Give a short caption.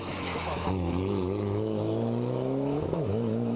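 Rally car engine at full throttle.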